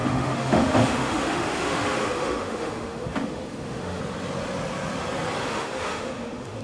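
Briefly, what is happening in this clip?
Caterpillar wheel loader's diesel engine running under load as it moves up with a full bucket.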